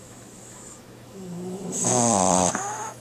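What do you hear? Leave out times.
A short-nosed French bulldog puppy snoring in its sleep.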